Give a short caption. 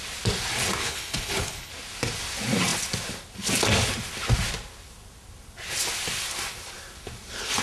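A man's body rolling and twisting on a floor: irregular thumps and knocks of limbs hitting the boards, with scuffing and rubbing of clothing against the surface.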